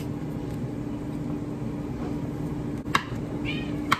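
Chef's knife cutting kiwi on a wooden cutting board, with two sharp knocks of the blade on the board about three and four seconds in, over a steady low kitchen hum. A short, high-pitched animal call sounds just before the end.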